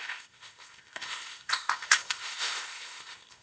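Tissue paper rustling and crinkling as a wig is lifted out of its packaging and handled, with a few sharp crackles about halfway through.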